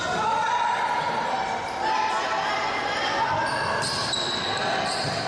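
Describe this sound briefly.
Volleyball being played in a gym: the ball is hit and bounces repeatedly amid players' shouts and calls, echoing in the large hall.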